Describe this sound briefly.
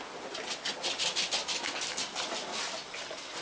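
A dog scrabbling and rustling on a blanket-covered sofa while playing with a toy.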